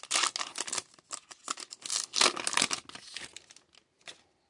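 The plastic wrapper of a Topps Big League baseball card pack is torn open by hand, crackling and crinkling in quick, uneven bursts for about three and a half seconds, then fading out.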